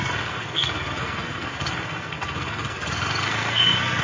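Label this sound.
motorcycle exhaust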